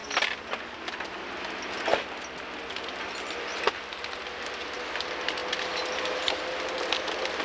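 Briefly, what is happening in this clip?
Timberjack 618 logging machine's engine running, with scattered sharp cracks and snaps.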